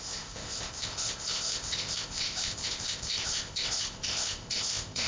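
Cymbals struck in a steady rhythm of about three metallic strikes a second, fading in and growing louder.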